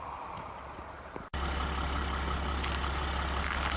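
A vehicle's engine droning steadily and low, heard from inside a moving vehicle. It cuts in abruptly about one and a half seconds in, replacing a faint steady rush.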